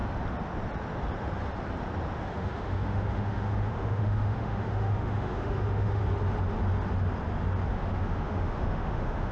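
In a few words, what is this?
traffic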